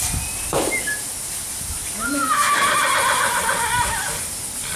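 A horse whinnying once: one long, wavering call of about two and a half seconds, starting about two seconds in. A sharp knock comes shortly before it.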